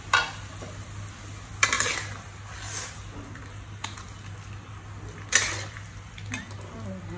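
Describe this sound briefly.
Kitchenware handled at a wok: about five sharp clinks and knocks of a metal spatula and a glass pot lid against the metal pan, with scraping and light rustling as boiled instant noodles are lifted out into a plastic colander.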